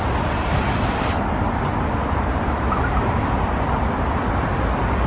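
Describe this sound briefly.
Hose-pipe snow foam gun spraying foam onto a car: a steady hiss over a low rumble.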